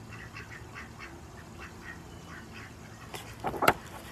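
Paper page of a large picture book being turned, a few short rustles near the end. Before it, a faint run of short repeated animal calls, about three a second.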